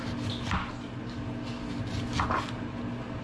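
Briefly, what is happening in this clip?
Kitchen knife slicing a lemon on a plastic cutting board: irregular knocks of the blade striking the board.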